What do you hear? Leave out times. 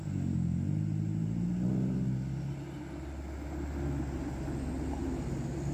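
Light dump truck's diesel engine running as the truck drives off, its pitch rising and falling as it revs.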